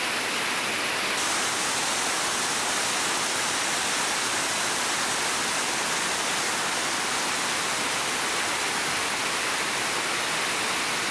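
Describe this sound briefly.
River rapids: whitewater rushing loudly and steadily over rocks.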